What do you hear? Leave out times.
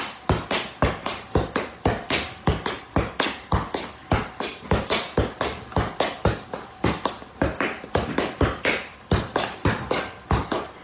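Soccer ball being juggled on the feet.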